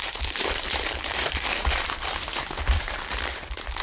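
Clear cellophane wrapper crinkling and crackling as it is peeled off a cardboard cake box, one louder crackle about half a second in.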